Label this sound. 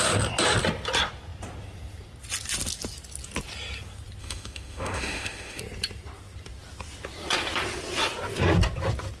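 drill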